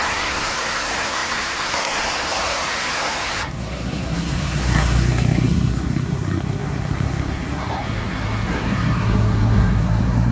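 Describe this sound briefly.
Rain and water running down a stone staircase, a steady hiss.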